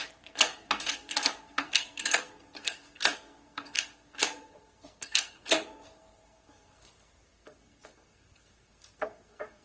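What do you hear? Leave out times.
Hydraulic bottle-jack shop press being pumped while it presses universal joint caps into a drive shaft yoke.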